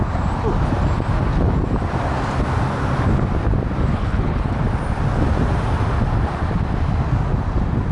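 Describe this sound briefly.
Street traffic heard while riding: a motor vehicle engine hums steadily.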